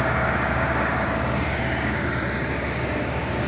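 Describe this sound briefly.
Parked emergency vehicles, an ambulance and a fire truck, running at idle: a steady low engine hum with a few faint held whining tones.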